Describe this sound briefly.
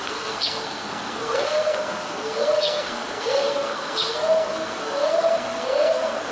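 A dove cooing outdoors.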